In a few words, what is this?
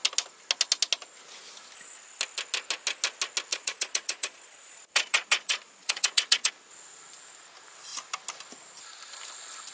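insects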